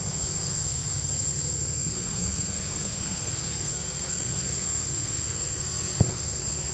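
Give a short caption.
Steady outdoor ambience: a continuous high-pitched insect drone over a low rumble.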